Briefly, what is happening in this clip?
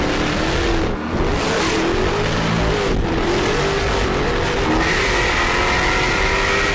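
Jaguar Project 7 concept's supercharged V8 driven hard.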